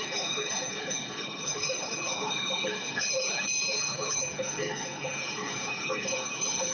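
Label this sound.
bells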